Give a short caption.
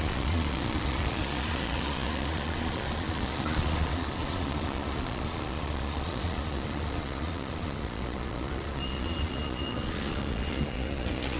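Steady road traffic on a wet street.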